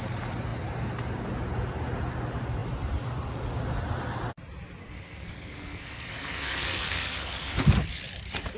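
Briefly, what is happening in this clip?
BMX bike riding heard on the camera's own microphone: tyres rolling over pavement.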